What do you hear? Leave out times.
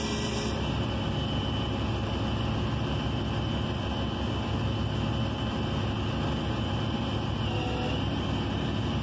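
Flatbed tow truck's engine running steadily, heard from inside the cab, with a faint high whine that shifts in pitch a few times.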